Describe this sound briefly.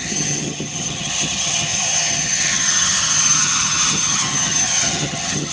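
Electric HobbyKing 500GT RC helicopter (a T-Rex 500 clone) running.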